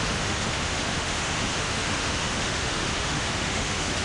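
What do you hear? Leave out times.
Single-engine propeller plane on its takeoff roll and climb-out, heard from a camera mounted on the wing.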